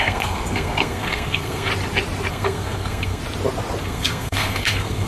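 Close-miked eating sounds: a person chewing a mouthful of food, with wet mouth clicks and lip smacks at irregular moments and a sharper smack near the end, over a faint steady hum.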